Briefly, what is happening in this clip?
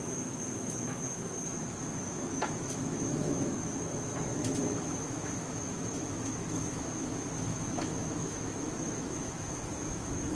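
Insects droning steadily on one high note over a low outdoor rumble, with a few faint clicks as metal tongs set beef short ribs on the smoker's steel grate.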